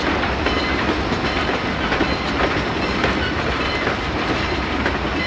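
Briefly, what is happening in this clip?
Steam-hauled freight train rolling past.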